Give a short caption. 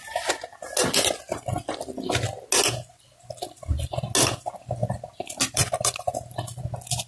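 Metal spoon knocking and scraping against a ceramic bowl while stirring a wet chopped-tomato mixture.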